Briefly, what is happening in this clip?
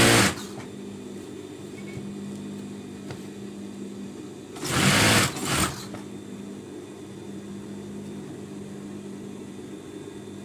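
Industrial sewing machine stitching in five short runs.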